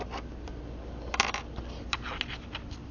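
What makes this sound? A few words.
touchstone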